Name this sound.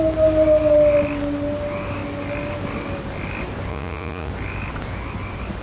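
dog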